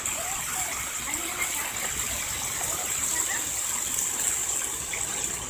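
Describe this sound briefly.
Small waves washing up a shallow beach and breaking in foam, a steady rush of water.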